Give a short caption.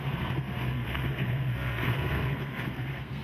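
Yamaha outboard motor running steadily at speed, driving a bass boat, with wind and water rushing past.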